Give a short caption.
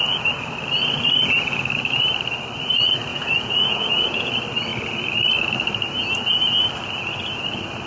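Night chorus of frogs and crickets: many high chirps overlapping into one continuous pulsing band, without pause.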